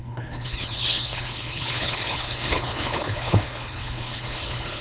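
A scoop of margarine sizzling as it hits a hot pan, starting suddenly about half a second in and going on as a loud, steady hiss, with a single knock about three and a half seconds in.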